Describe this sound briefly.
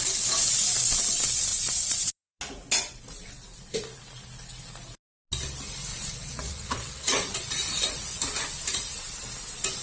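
Sliced onions and tomatoes sizzling in hot oil in a pressure cooker pot, stirred with a metal spatula that scrapes and taps against the pan.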